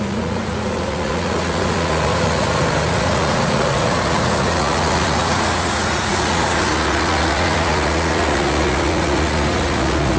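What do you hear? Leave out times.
Diesel truck engines running hard under load on a steep uphill climb, with a steady engine rumble and road noise and a faint high whistle wavering above it.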